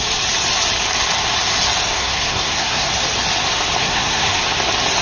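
Ripe-jackfruit pakoda batter deep-frying in hot oil in a kadai: a steady, even sizzle of bubbling oil.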